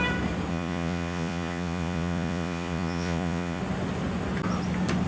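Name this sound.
traffic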